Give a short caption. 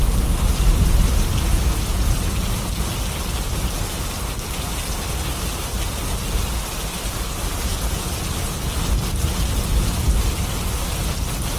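Steady rain falling.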